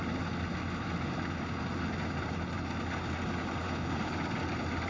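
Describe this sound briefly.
Kubota rice combine harvester working through standing paddy: its diesel engine and cutting and threshing gear run steadily with a strong low hum.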